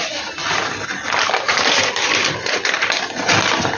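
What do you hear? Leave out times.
Packaging crinkling and rustling as the paper-and-plastic courier wrapping is pulled off and the boxed wireless mouse is handled.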